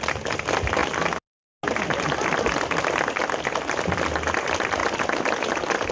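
Audience applauding as the aria ends, with a brief gap of silence about one and a half seconds in.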